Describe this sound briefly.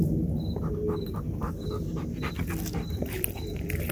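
Belgian Malinois chewing a raw whole chicken, with wet smacking and crunching of bone in many quick sharp cracks, while it pants hard after exercise.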